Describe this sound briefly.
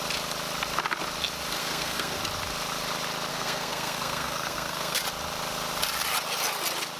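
Small gas-powered water pump engine running steadily, with water rushing out of the spray bar into a gold sluice box. In the later part, a shovel scrapes and dumps gravel and rocks into the sluice hopper.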